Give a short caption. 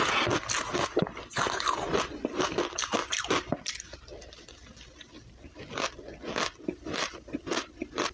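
Powdery blended ice dusted with matcha being bitten and chewed up close.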